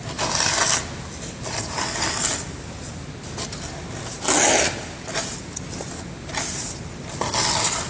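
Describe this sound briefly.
A hand rubbing and raking Siberian motherwort seeds across a wooden-framed seed-cleaning screen: a series of short, dry scraping swishes.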